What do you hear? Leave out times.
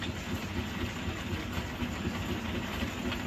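An old lathe driven by flat belts and pulleys from overhead line shafting, running with a steady fast clatter.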